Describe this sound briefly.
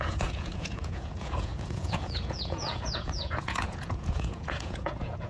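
A dog chewing a hand-held treat, with sharp clicks of its teeth on the treat now and then.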